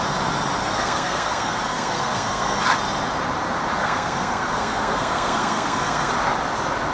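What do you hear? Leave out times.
Steady road traffic at a stopped intersection: many motorcycles and cars idling together.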